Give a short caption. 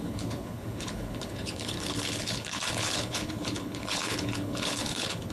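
Foil wrapper of a trading-card pack being torn open and crinkled by hand.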